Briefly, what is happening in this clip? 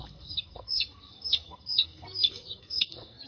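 Young chicks held in a hand, peeping loudly and repeatedly.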